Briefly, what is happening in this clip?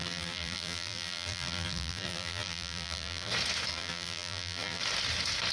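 Minced meat frying in a pan on the stove: a steady sizzle dotted with small crackles.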